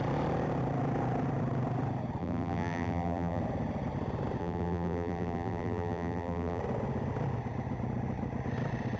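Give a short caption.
Enduro motorcycle engines running steadily at a near-constant pitch, loud, with no big revs.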